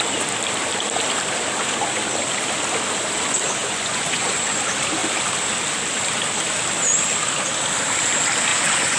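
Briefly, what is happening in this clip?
Water rushing and churning along a narrow concrete-lined irrigation channel, a steady flowing noise.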